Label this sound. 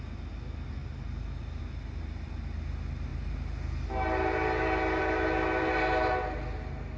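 train horn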